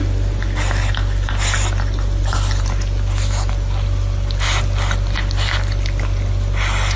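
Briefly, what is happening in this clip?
Pug puppy eating dry food from a ceramic slow-feeder bowl: faint, irregular crunching and chewing, with small sharp clicks.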